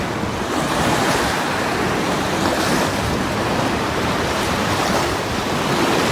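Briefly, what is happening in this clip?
Steady rush of water with small waves washing on a sandy shore, and wind noise on the microphone.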